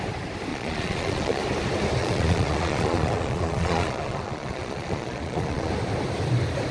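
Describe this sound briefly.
Mediterranean sea waves breaking and washing up the beach.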